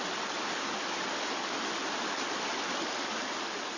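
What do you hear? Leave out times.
A flowing creek.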